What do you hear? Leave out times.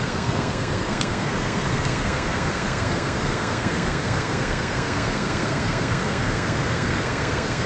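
Steady rush of river water spilling over a low weir, an even, unbroken noise.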